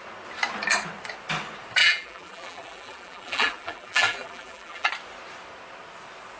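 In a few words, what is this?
cookware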